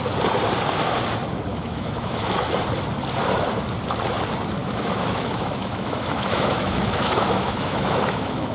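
Small waves washing against the shore, swelling and falling every second or two, with wind buffeting the microphone as a low rumble.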